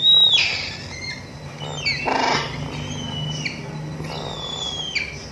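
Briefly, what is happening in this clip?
Yellow-crested cockatoo chick calling.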